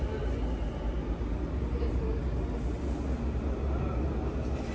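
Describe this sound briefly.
Steady rumble of a metro train in motion, heard from inside the rail car.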